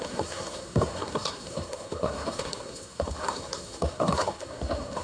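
Hands rubbing and squeezing raw chicken breasts coated in seasoning and lemon juice inside a plastic tub: irregular wet squishes and slaps, a little louder about half a second in and again past the middle.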